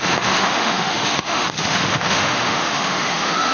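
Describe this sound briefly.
Aerial fireworks shells bursting: several sharp bangs.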